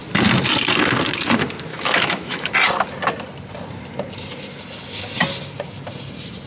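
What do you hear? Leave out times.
Keys jangling and clicking as a caravan's drawbar box is unlocked and opened.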